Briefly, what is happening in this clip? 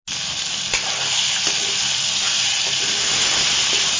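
Mutton pieces and liver sizzling in hot oil with onions and tomatoes in a kadai, stirred with a metal spoon that scrapes and gives a few sharp taps against the pan.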